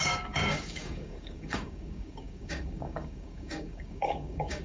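Two sharp clinks of a mug or small glass bottle on the table in the first second, the first with a brief ringing, followed by a few faint clicks.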